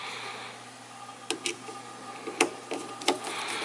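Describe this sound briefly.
A small screw being driven back into the frequency-standard adjustment cover on a Racal-Dana 1992 frequency counter's rear panel with a screwdriver. It gives soft scraping and several light metal clicks over a steady low hum.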